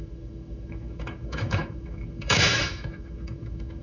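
LEGO Technic plastic parts giving one sharp clack about two and a half seconds in, with a few faint clicks of the pieces being handled around it.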